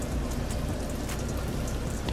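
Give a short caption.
Flour-coated chicken pieces frying in hot oil in a skillet: a steady sizzle dotted with many small crackles and pops.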